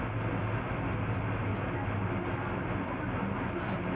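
Steady loud rushing noise with a low hum underneath. It stays level throughout and has nothing above a cutoff near 4 kHz.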